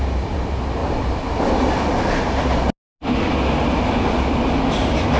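Jan Shatabdi Express passenger train running: a loud, steady rumble of wheels and carriage. It cuts off suddenly for a moment about two and a half seconds in, then returns, and drops abruptly to a quieter run near the end.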